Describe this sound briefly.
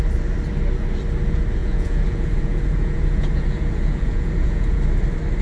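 Steady cabin noise inside a Boeing 787-9 airliner: a deep, even rumble with a constant mid-pitched hum running through it, neither rising nor falling.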